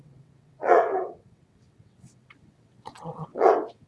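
Dog barking: one bark about a second in, then two more in quick succession near the end, the last the louder.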